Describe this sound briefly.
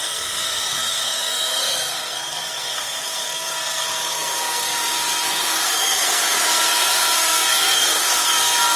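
Electric single-rotor RC helicopter in flight: a motor-and-gear whine with rotor noise.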